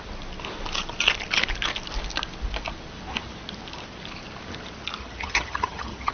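A dog chewing and crunching carrot right at the microphone: a run of irregular crisp crunches, thickest about half a second in and again in the last few seconds.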